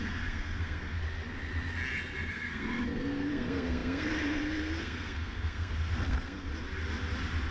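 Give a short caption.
Dirt bike engine revving up and falling back again and again as the rider accelerates and shifts around the motocross track, with heavy wind rumble on the helmet-mounted camera.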